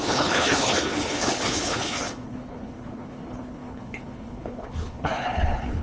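Janchi guksu noodles slurped in one long, loud draw of about two seconds, then a shorter slurp about five seconds in.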